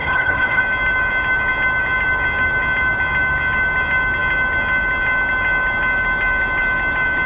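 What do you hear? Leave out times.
Railroad grade-crossing warning bell ringing steadily with the crossing activated.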